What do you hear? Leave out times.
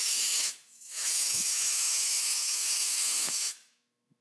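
Compressed-air blow gun blowing through the passages of a carburetor being cleaned to clear clogged orifices.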